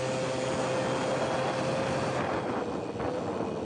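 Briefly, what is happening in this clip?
Quad bike (ATV) engine running at a steady pitch, with a rushing noise like wind across the microphone.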